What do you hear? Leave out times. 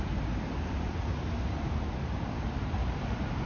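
Street traffic: cars passing through an intersection, a steady hum of tyres and engines that swells as cars go by, with low wind rumble on the microphone.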